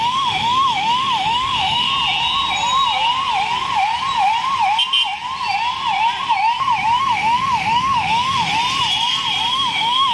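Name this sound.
ambulance siren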